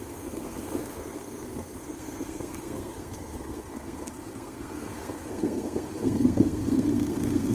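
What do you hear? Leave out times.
Motorcycle on the move.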